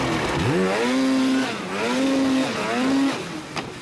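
Polaris Axys RMK snowmobile's two-stroke engine revving hard under throttle on a hillclimb: the pitch rises steeply about half a second in, holds high, and eases off and picks up again twice before dropping near the end. A short sharp click comes just before the end.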